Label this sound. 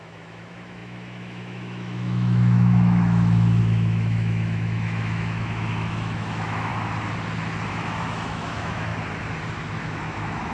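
car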